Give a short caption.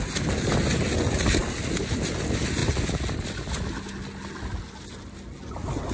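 Wind buffeting the microphone over water splashing along the hull of a sailing kayak under way.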